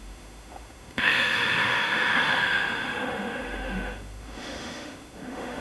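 A woman's long, audible exhale starts suddenly about half a second in and lasts about three seconds, followed by two softer breaths.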